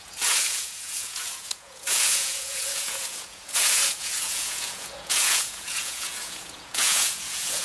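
Hand scythe swishing through grass in steady mowing strokes, five swishes about a second and a half apart.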